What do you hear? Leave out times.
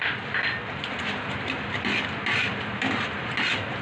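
Metal spatula scraping and clinking against a metal pan while stirring wet semolina halwa as it cooks down with water.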